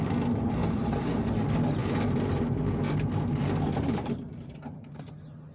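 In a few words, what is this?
electric motor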